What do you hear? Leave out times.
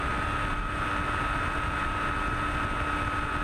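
Airflow rushing past an onboard camera on an electric model motor-glider, with the motor off.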